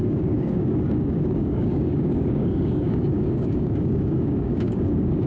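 Airbus A320 cabin noise heard from a window seat over the wing on approach: a steady, low rush of engines and airflow.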